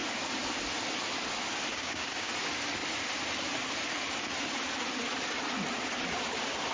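Steady rushing hiss of a waterfall's falling water, even throughout.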